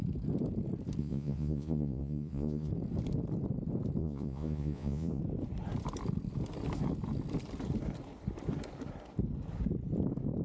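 Wind buffeting the microphone outdoors, a steady low rumble that rises and falls unevenly, with a few faint clicks about halfway through.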